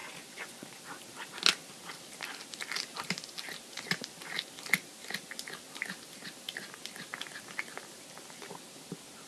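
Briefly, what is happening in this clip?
Young tabby cat chewing a baby rabbit's carcass, crunching through its bones: a steady run of irregular sharp crunches and clicks.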